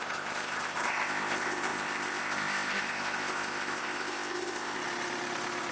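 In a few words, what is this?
backhoe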